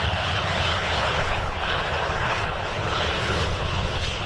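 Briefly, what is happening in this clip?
Boeing 737-800's CFM56-7B turbofan engines running steadily at taxi power as the airliner rolls slowly along the taxiway: a continuous jet roar and whine.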